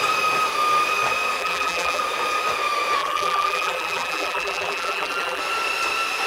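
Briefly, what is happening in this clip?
LGB G-scale model trains running on brass track: a locomotive's electric motor gives a steady high whine over the rolling of its wheels.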